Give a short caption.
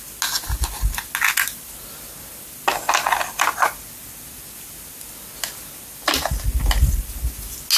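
Small plastic toy-kitchen pieces (toy food, a pot, utensils) clicking, tapping and scraping against each other as they are handled and set in place.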